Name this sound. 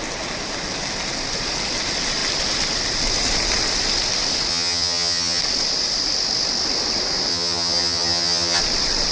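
insects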